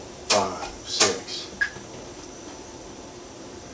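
Electric guitar struck in short, choked chord stabs, evenly spaced about two-thirds of a second apart, with two strokes in the first second and a half. The spacing fits quarter-note triplets, three strokes against two one-second counted beats.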